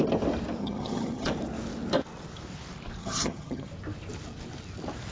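Anchor rope being hauled in hand over hand over the side of a small riveted jon boat, the rope rasping and rustling, with a couple of short sharp knocks about one and three seconds in.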